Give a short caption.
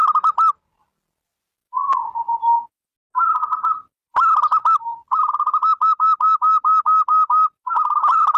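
Local zebra dove (perkutut) cooing: a string of short, quick trilled coo phrases at much the same pitch, separated by brief silences.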